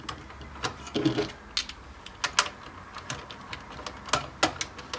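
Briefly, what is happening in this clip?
Screwdriver working the four screws of a CPU heatsink in a small-form-factor desktop's metal case: scattered sharp clicks and metal taps.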